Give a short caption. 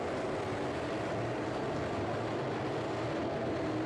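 A pack of dirt-track modified race cars at racing speed, their engines blending into a steady drone with a faintly wavering pitch.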